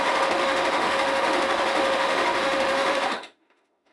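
Janome electric sewing machine stitching steadily at speed through patchwork fabric, then stopping suddenly about three and a half seconds in.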